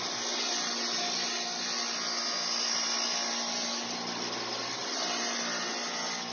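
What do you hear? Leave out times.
Bench grinder running, with a polycarbonate plastic mirror blank pressed against the spinning wheel to grind its edge down.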